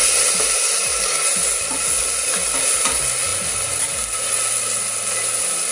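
Chopped tomatoes and green chillies, wet with their own juice, hit hot ghee and fried onions in a pressure cooker and set off a loud, steady sizzle that starts suddenly just after the start.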